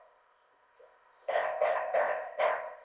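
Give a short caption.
A dog barking in quick groups of two to four barks.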